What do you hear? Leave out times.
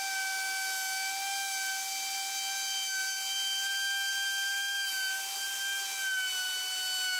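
A band saw cuts through a thick wooden board with a steady low hum. It breaks off abruptly.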